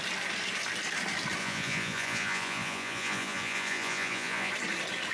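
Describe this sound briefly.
Water gushing steadily into a lobster holding tank, splashing and bubbling at the surface.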